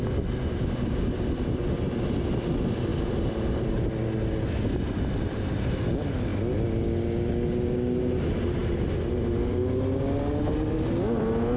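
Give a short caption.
Kawasaki Ninja ZX-10R's inline-four engine under way, with wind rush on the microphone.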